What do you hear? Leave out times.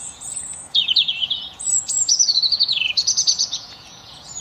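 Garden birds chirping and calling throughout, high-pitched, with two spells of loud, close calls.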